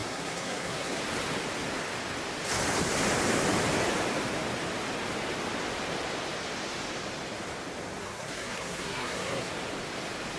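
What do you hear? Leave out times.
Ocean surf breaking against rocky sea cliffs.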